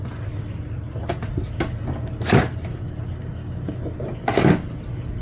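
Two short knocks about two seconds apart, over a steady low hum.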